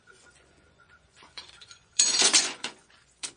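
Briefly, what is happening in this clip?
Hand hammer striking red-hot steel from an old chainsaw on a steel post anvil.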